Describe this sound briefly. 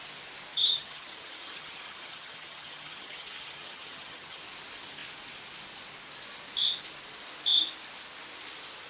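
Steady rain falling, as an even hiss.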